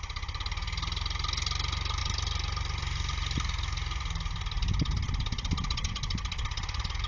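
Tractor diesel engine running steadily at a distance, with an even chugging beat. From about five seconds in, wind buffets the microphone.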